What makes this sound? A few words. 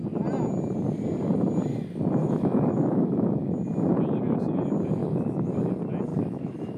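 model jet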